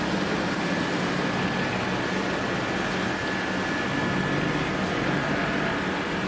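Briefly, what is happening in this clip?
Steady din of boat engines running on a busy river.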